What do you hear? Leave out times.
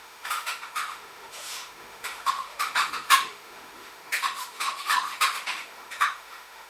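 Irregular light clicks, taps and scrapes of a clear plastic cup and fingers against a stainless steel saucepan as a thick cream is scraped out of the cup into the pan.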